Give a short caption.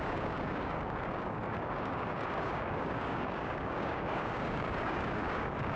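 Steady wind buffeting on the microphone of a moving motorcycle, blending with the engine and tyre noise into one even, unbroken rumble.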